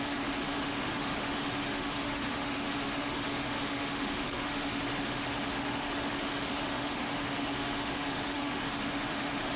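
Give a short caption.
A steady hum with hiss, unchanging throughout, with one low tone standing out.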